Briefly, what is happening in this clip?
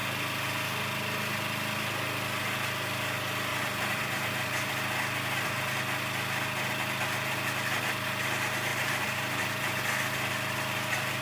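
Small engine on a portable truck scale's gooseneck running steadily at a constant speed.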